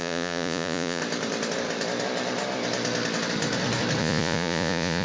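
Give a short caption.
Poulan 2550 Woodmaster two-stroke chainsaw engine running.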